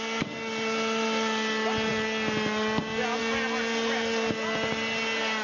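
Small gas engine of an RC model airplane running steadily at high revs, its pitch dipping slightly near the end. A few sharp cracks of gunfire cut through it.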